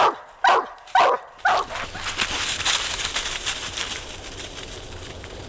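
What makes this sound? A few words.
dog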